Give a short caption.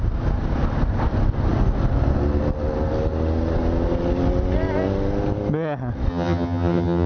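A Yamaha XTZ 250 Ténéré's single-cylinder engine under way, heard through heavy wind rumble on a helmet-mounted microphone.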